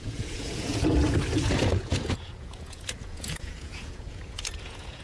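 Handling noise of a person moving about the deck of an aluminum jon boat: a sharp knock right at the start, then thumping footsteps and clatter about a second in, and a few light clicks later on.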